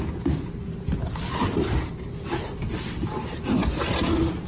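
Cardboard shipping box flaps being pulled open and handled: irregular rustling scrapes and small knocks of cardboard, the sharpest knock about half a second in.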